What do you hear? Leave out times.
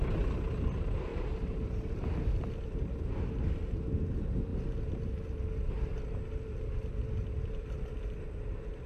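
Wind on the microphone and road rumble from a moving Xiaomi Mi Scooter Pro 2 electric scooter, with a steady hum throughout.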